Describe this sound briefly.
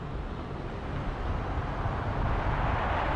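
Urban street traffic heard from a moving car: a steady low road rumble.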